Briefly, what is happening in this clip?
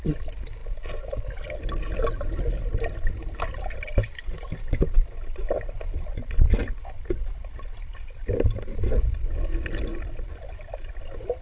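Lake water moving around a submerged camera.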